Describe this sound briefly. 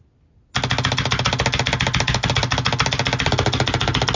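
Fast typing on a Razer Huntsman Quartz keyboard's light opto-mechanical switches: rapid runs of key clicks broken by short pauses.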